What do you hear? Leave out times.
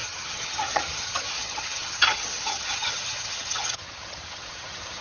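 Onion and tomato frying in oil in a kadai with a steady sizzle. A spatula scrapes and clicks against the pan as they are stirred.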